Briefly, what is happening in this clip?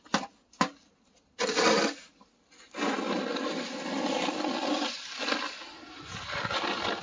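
Snow shovel scraping along an asphalt driveway: a string of short, separate scrapes.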